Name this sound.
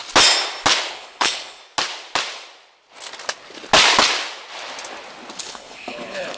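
pistol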